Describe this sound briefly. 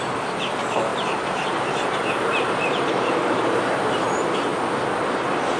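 Outdoor ambience: a steady wash of background noise with birds chirping in quick runs of short high notes, several times over.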